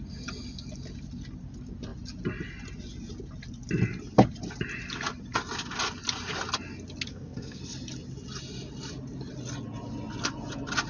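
Small sounds of eating in a car cabin: scattered clicks and rustles of food and a soda cup with a straw being handled, over a low steady cabin hum. A few sharper clicks come around the middle.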